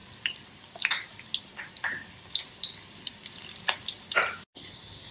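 Methi kadbole (fenugreek and wheat-flour dough pieces) frying in hot oil in a steel kadhai: irregular crackling and spitting pops as the moisture in the dough sizzles off.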